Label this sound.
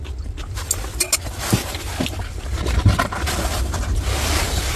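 chopsticks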